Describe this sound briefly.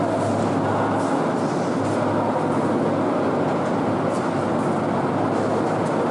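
Steady background noise: an even rushing sound over a low hum, unchanging throughout.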